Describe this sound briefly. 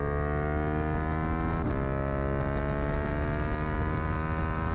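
Motorcycle engine heard from an onboard camera at track speed, its revs climbing and falling through corners.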